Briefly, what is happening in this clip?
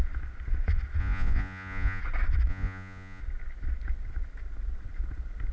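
Mountain bike descending a rough trail over roots and rocks, heard through a helmet camera: wind rumble on the microphone with many sharp knocks and rattles from the bike, and a steady hiss from the tyres and drivetrain.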